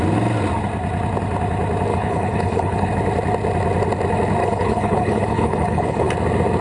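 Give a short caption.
Honda VFR750F's V4 engine under way on the road.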